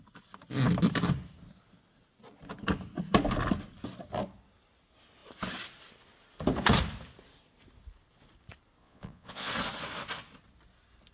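Car door and its trim being handled: about five short bursts of thunks and scraping rustles, separated by short pauses.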